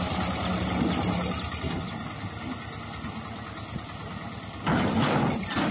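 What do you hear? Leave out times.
HMT 1811 18 hp tractor's diesel engine labouring under a heavy trailer load, its revs rising and falling in surges.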